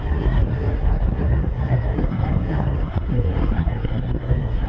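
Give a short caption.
Motorcycle riding at track speed, heard from an onboard camera: heavy wind rush on the microphone over the engine.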